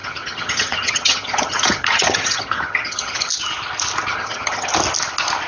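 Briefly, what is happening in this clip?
Irregular rustling, crackling and soft taps of a nylon cast net and wet fish being handled, as fish are picked out of the mesh on grass. The sounds come in clusters with short quieter pauses.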